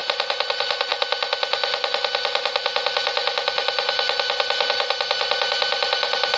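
Handheld RF meter's speaker giving a steady, rapid buzzing click, about ten pulses a second: the audio rendering of a WiFi router's beacon signal that the meter is picking up.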